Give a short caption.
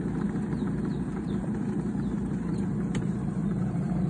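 Mini washing machine's motor running with a steady, even hum.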